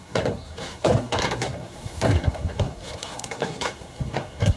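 Red-handled offset aviation snips cutting a curve in thin sheet metal: a faint, irregular string of short crunching clicks, one for each bite of the blades.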